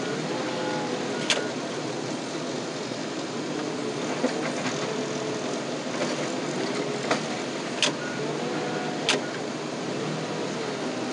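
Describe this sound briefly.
Wheel loader's diesel engine running inside the cab.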